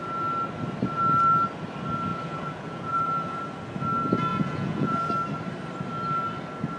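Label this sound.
backup alarm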